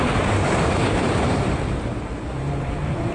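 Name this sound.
ocean waves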